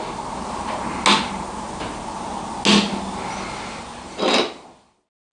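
Handling noise: three sharp clicks and knocks about a second and a half apart as a phone and its charging cable are handled and set down on a wooden table, then a short softer rustle before the sound cuts off suddenly.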